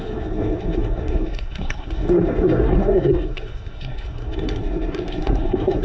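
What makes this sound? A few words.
machinery hum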